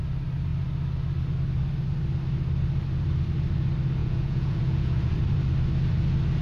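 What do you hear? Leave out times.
Diesel locomotives of an approaching freight train, a steady low engine drone growing gradually louder.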